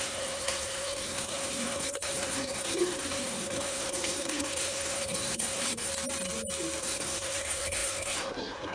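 Stick (arc) welding on square steel tubing: the electrode's arc gives a steady crackling hiss, which stops about eight and a half seconds in when the arc is broken.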